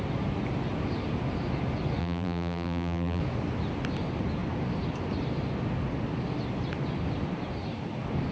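Steady low rumble of downtown street traffic heard from above, with faint high chirps over it.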